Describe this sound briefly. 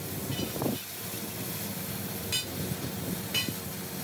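Metalworking noise.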